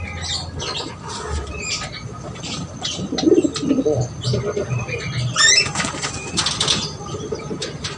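Birds' wings flapping in flight, loudest in two flurries about five and a half and six and a half seconds in, among scattered chirps and a soft, low cooing of pigeons.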